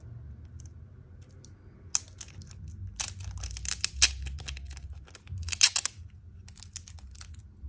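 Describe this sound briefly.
Clear plastic tape seal being peeled and torn off a plastic gashapon capsule: a series of short, scratchy rips and crinkles, with light clicks of fingers on the plastic shell.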